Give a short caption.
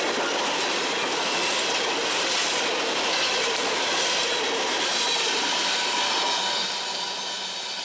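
Empty steel coal hopper cars of a freight train rolling past close by, their wheels clacking steadily over the track.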